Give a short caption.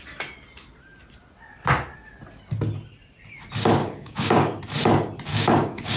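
Knife chopping on a cutting board: a couple of single cuts.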